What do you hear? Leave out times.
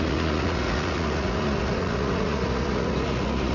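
Trail bike engine running steadily under way, its pitch drifting slowly up and down with the throttle, over a constant haze of wind and tyre noise on a gravel road.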